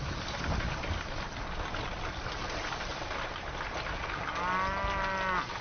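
Steady rain falling, with a single cow moo lasting about a second near the end.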